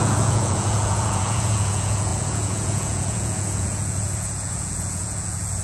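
Insects chirring steadily in the evening, over a low steady rumble that slowly grows quieter.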